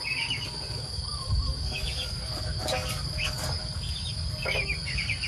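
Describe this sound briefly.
Steady high-pitched insect drone.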